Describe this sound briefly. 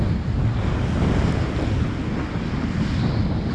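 Strong wind noise on the microphone over rushing water and spray from a kiteboard riding across the sea, with a few brief splashes.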